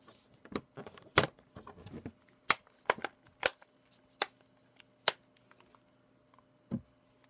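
Plastic snap clips of an HP Slate 7 tablet's back cover clicking into place as the cover is pressed down around its edges: about nine sharp snaps at uneven intervals, with a duller knock near the end.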